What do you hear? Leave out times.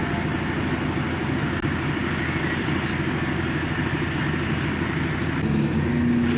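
Mobile crane's engine running steadily as it lifts a heavy load.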